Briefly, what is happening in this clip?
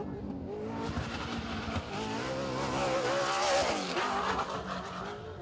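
Off-road trophy truck racing flat out, its engine revving up and down with throttle and gear changes as it approaches.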